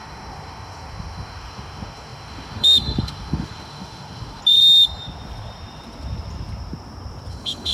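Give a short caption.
Dog-training whistle blown to handle a retriever running a blind. First comes a short blast.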